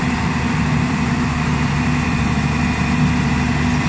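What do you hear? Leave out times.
JCB 205 tracked excavator's diesel engine running steadily at high revs, working as the machine moves itself onto a lowbed trailer.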